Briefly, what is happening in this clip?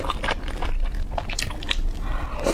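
Close-miked mouth sounds of crunching and chewing pickled bamboo shoots bitten from their plastic packets, with many short crisp crunches.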